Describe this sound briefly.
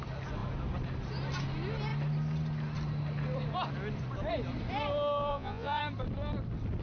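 Race car engine running with a steady low drone.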